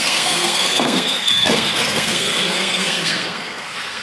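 Electric R/C monster trucks accelerating off the start line, their motors and gears giving a steady high whine over a rushing noise.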